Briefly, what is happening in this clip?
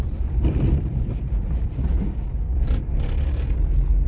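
Steady low rumble of road and engine noise heard from inside a moving car, with a faint high whine that comes and goes.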